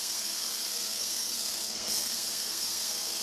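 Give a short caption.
Compressed-air spray gun with a suction-feed cup hissing steadily as it sprays paint.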